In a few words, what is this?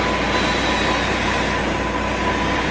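crane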